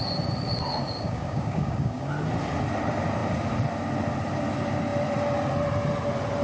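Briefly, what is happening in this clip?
Rail-recovery train and its rail-lifting gear at work, ripping rails from the sleepers and dragging them aboard: a steady low machinery rumble with metal squealing.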